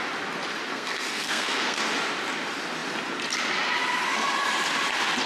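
Ice hockey game play in an arena: skates scraping the ice with scattered sharp clacks of sticks and puck.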